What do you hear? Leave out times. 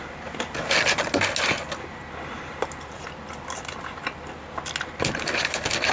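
A person chewing French fries, heard as several short bursts of small clicks and crackles with quiet between.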